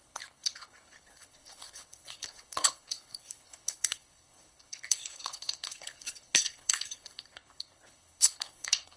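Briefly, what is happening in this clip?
Close-up eating of sea snails: chewing, with irregular sharp clicks of shells and a toothpick against the plate and a few short slurps.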